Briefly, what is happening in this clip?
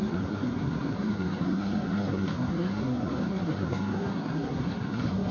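Steady low mechanical drone with a faint fixed hum, unchanging throughout.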